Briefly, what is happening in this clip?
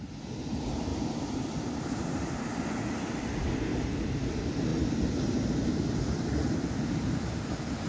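Ocean surf breaking and washing up a sandy beach, a steady low rumbling wash.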